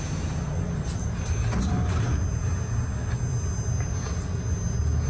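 Modernized Otis traction elevator's car doors sliding shut with a short knock about two seconds in, then the car travelling with a steady low rumble that grows louder near the end.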